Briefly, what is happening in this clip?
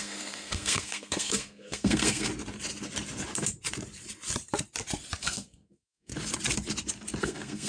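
Oracle cards being handled and dealt onto a wooden tabletop: a string of card snaps, taps and slides, broken by a few short pauses.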